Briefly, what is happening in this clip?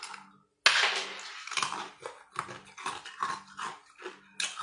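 Ice cubes being bitten and chewed close to the microphone: loud, crisp crunches in quick irregular trains.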